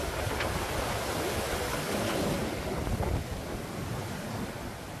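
Rough storm sea: waves breaking and churning in a steady rush, swelling loudest about three seconds in, with wind buffeting the microphone.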